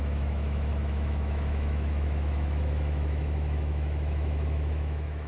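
Scania 113H truck's straight-six diesel engine running steadily at cruising speed, heard inside the cab as a loud, even low drone. It fades away just before the end.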